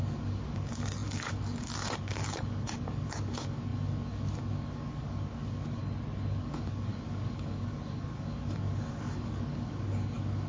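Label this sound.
stickers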